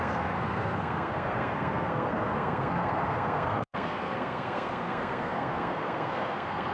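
Steady roar of jet aircraft engines at an airport, with a faint whine. The sound cuts out for an instant about halfway through and then carries on.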